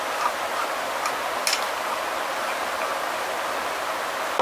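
A few faint, light clicks as the small metal YS F-120 model glow engine is handled and turned over in the hands, over a low hiss. A single sharp knock comes near the end.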